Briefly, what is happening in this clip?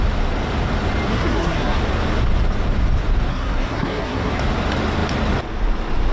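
Outdoor field sound of emergency vehicles at the scene.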